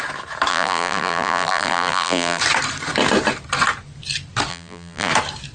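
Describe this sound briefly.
Clear plastic blister bubble being peeled and torn away from the cardboard backing card of a Matchbox toy-car package, a run of crackles and snaps.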